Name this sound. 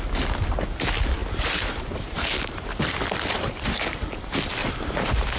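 footsteps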